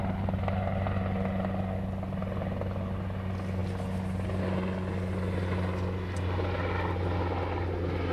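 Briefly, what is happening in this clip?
A steady motor drone with a low hum.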